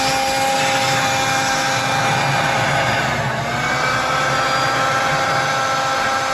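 Handheld electric air blower running at full speed: a steady motor whine over a rush of air, briefly dipping in speed about three and a half seconds in. It is blowing air into the engine through the oil filler opening to push the last of the old oil out of the drain-bolt hole.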